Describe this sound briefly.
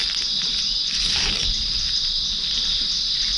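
Steady high-pitched drone of insects.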